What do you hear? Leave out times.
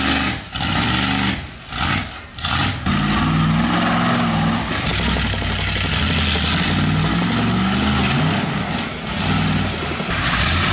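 Monster truck engines revving hard as the trucks drive up onto and over junk cars, the note rising and falling with the throttle. The sound breaks off and comes back many times in the first part.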